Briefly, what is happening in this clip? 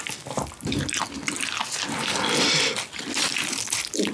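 Close-miked chewing and wet mouth sounds of someone eating spicy webfoot-octopus fried rice with mayonnaise, dense with small clicks and smacks, with utensils touching the pan.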